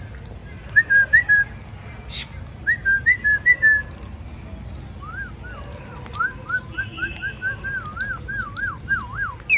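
Rose-ringed parakeets whistling. There are two short runs of chirpy whistled notes in the first half, then a longer series of rising-and-falling whistles that ends in one sharp downward squeak just before the end.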